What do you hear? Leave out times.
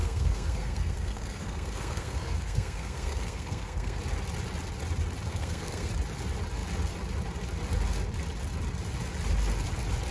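Steady low rumble of a car driving on a wet road, heard from inside the cabin, with rain hissing on the car and windshield.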